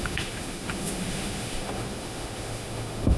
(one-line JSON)
{"title": "Turku University Botanical Garden, Turku, Finland - Water lilies crackling on a pond", "date": "2020-07-17 16:36:00", "description": "A warm day at the Turku University Botanical Garden. The numerous water lilies make a distinct crackling sound. Zoom H5 with default X/Y module. Gain adjusted and noise removed in post.", "latitude": "60.44", "longitude": "22.17", "altitude": "4", "timezone": "Europe/Helsinki"}